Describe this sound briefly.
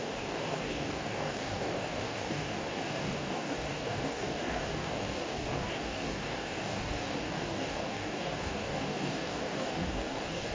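Water falling over a small weir and splashing into the pool below: a steady, unbroken rushing noise.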